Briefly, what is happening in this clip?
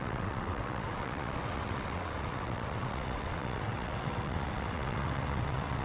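City road traffic.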